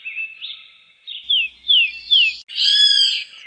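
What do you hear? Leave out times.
Several small birds chirping and trilling: many short, high calls that overlap continuously.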